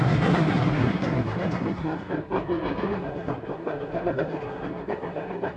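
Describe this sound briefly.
A freight train's cars rolling past, the wheels clicking steadily over the rail joints.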